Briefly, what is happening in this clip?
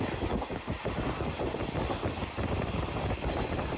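Open-air train car running along the track: a steady rumble and rattle of wheels on rails, with wind buffeting the microphone in heavy, uneven gusts.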